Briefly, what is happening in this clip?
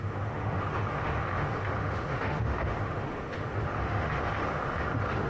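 Model Class 33 diesel locomotive and its coaches running along model railway track, with a steady running noise and quick clicks as the wheels cross the rail joints.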